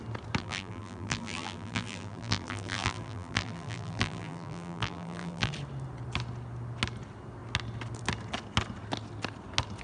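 Basketball bouncing on an outdoor asphalt court in irregular dribbles, mixed with footsteps and shoe scuffs, over a steady low hum.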